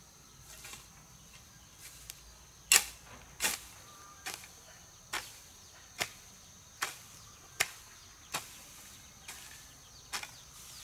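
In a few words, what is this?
chopping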